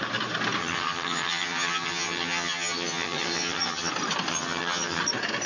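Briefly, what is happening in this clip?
Diesel engine of a D31PX crawler bulldozer running hard with steady metallic clatter as it works soil.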